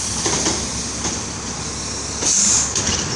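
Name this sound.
garbage truck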